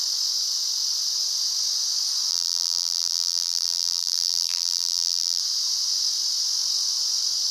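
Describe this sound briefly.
Steady, high, even chorus of late-summer insects calling without a break.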